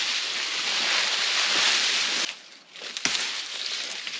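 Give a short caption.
Cut branches and brush rustling and scraping as they are dragged and tossed aside.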